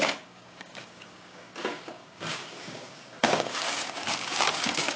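Handling of a cardboard phone box: a short scrape at the start and a few faint knocks, then from about three and a half seconds in, continuous rustling and crinkling of a plastic bag.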